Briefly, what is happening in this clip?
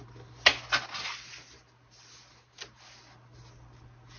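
Glossy pages of a large catalog book being turned and hands sliding over the paper: a few brief rustles and swishes with quiet between.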